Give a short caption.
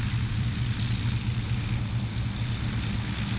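Avro Lancaster NX611's four Rolls-Royce Merlin V12 engines running together: a loud, steady, low propeller and engine drone.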